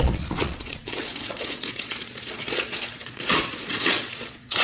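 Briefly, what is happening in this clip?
Plastic wrapping crinkling and tearing as the pieces of a two-piece paintball barrel are unwrapped by hand.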